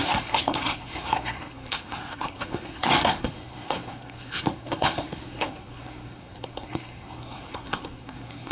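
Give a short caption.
Hands handling and opening a plastic DVD case: scattered clicks and rustles, with a few sharper snaps.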